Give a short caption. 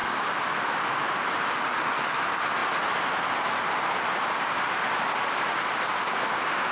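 Jet noise from a McDonnell Douglas MD-82's two rear-mounted Pratt & Whitney JT8D turbofans at high power as the airliner starts its takeoff run.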